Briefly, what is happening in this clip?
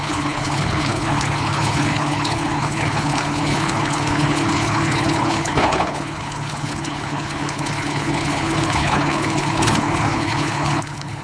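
Tracked hydraulic excavator running steadily under load while it tears apart a wooden barn, with wood cracking and splintering throughout and one louder crack late on.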